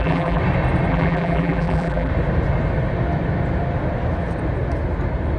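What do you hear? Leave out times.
Steady low rumbling noise with a faint hiss above it, without a clear rhythm or break.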